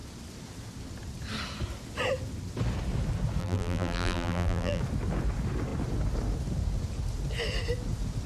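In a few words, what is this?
rain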